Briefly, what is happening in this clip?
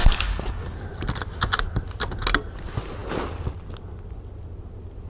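A single shot from a .22 Niksan Tacto-S PCP air rifle.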